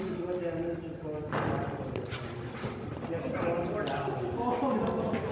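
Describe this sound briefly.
Practice longswords clashing in sparring: about half a dozen sharp clacks at irregular intervals, with voices talking between the exchanges.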